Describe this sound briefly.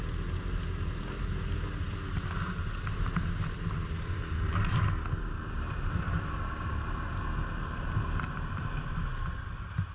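Snowmobile engine running steadily under way.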